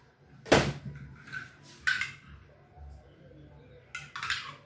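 A metal spoon clinking and knocking against a ceramic mug, a few short knocks with the loudest about a second in.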